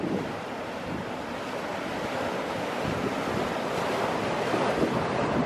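Sea waves breaking and washing over rocks at the shoreline, a continuous rushing surf that swells louder toward the end.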